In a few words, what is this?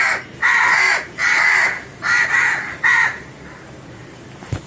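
crow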